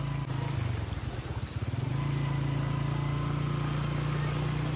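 Small motorcycle engine running steadily at low revs. About half a second in, its pitch dips and wavers for a second or so, then it settles back to a steady run.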